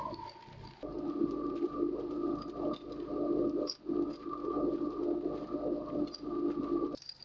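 Small concrete mixer running, its drum tumbling a wet sand-and-cement mix as water is tipped in from a bucket at the start. About half a second in, a loud, steady motor hum comes up, holding until shortly before the end.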